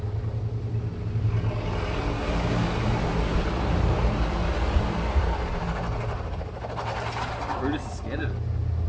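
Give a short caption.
Automatic car wash heard from inside the car: water spray hissing against the body and windows over a low machinery rumble.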